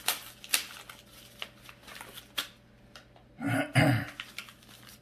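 Foam wrapping sheet and plastic bag crinkling and rustling in short crackles as a crossbow scope is unwrapped by hand. A brief voice-like sound breaks in about three and a half seconds in.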